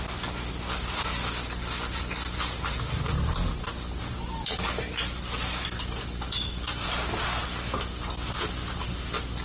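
Close-miked mouth sounds of a person chewing a hard-shell taco topped with sweet pickles: scattered soft crunches and lip smacks over a steady low hum.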